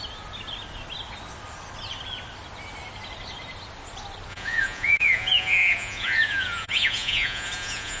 Countryside Blackbird Rhos Wales April 8pm
This one has a very vocal Blackbird finishing off the evening (8pm). All recorded whilst staying in a converted barn in Rhos, Wales. Recorded on my Zoom H4N, there maybe some wind noise in places and maybe a very high flying jet, but mostly it is just the sound of nature. There is a nearby stream in the background too. These are the original uncompressed untreated files.
Hope it is useful to someone